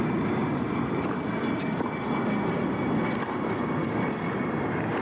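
Tennis ball struck by rackets during a rally: a few faint sharp pops a second or two apart, under a steady, loud, low rumbling noise of broadcast crowd and ambience.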